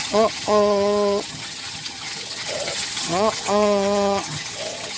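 Splash-pad fountain jets spraying water onto wet concrete, a steady hiss. Twice, about three seconds apart, a short rising chirp followed by a held steady tone of under a second stands out above the hiss.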